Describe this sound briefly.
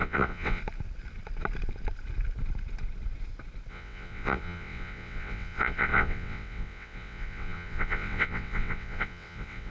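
Mountain bike rolling over a rough dirt and gravel track: a steady low rumble from the tyres, broken by frequent irregular clicks, knocks and rattles from the bike as it goes over stones and bumps.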